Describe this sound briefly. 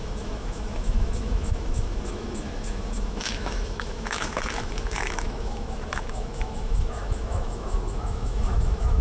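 Honeybees buzzing around an opened hive.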